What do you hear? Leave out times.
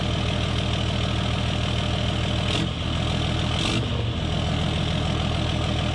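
Ram 2500's 6.7-litre Cummins inline-six turbodiesel idling steadily through a 5-inch straight pipe with no muffler.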